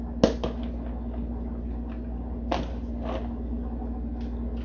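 A few soft rustles and light clicks as shredded cheese is scooped by hand from a plastic container and sprinkled over a foil pan of macaroni. The sharpest click comes about half a second in. A faint steady hum runs underneath.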